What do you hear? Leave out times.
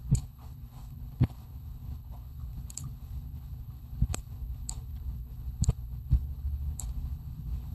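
Sparse, irregular computer clicks, about ten, as outline nodes are clicked and dragged in a drawing program, over a faint low hum.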